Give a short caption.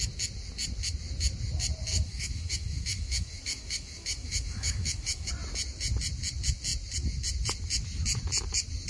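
Cicada singing.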